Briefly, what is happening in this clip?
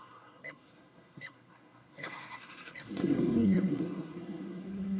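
Maserati GranTurismo V8 being started.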